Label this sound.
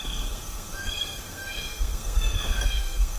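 insect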